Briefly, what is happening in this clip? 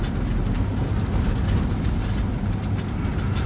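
Steady engine and road noise inside a moving car's cabin: a constant low hum over tyre noise, with scattered light ticks.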